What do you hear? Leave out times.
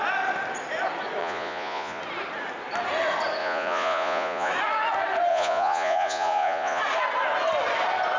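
Basketball game play: a ball being dribbled on a hardwood court, sharp bounces scattered throughout, with players' and spectators' voices over it.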